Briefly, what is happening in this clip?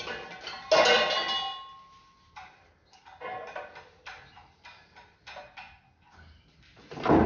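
Metal tools and torch gear clattering on a steel workbench as they are picked up and handled.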